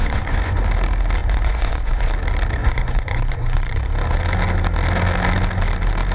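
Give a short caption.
Arctic Cat Wildcat side-by-side's engine running hard, heard from its open cockpit.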